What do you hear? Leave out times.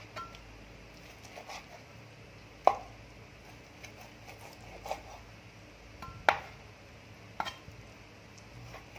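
Cleaver cutting raw beef into small pieces on a wooden chopping board.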